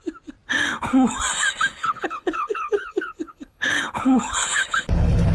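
A person laughing in quick repeated 'ha-ha' pulses, in three runs with short breaks. Near the end it cuts to a steady low vehicle engine rumble.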